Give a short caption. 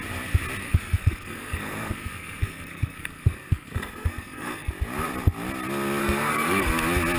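AJP SPR 310 enduro motorcycle's single-cylinder four-stroke engine heard onboard.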